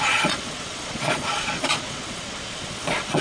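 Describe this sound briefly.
Kitchen knife cutting bear fat into cubes on a wooden cutting board, with cubes of fat dropped into a metal roasting pan: about ten irregular knocks and taps, some with a brief ring.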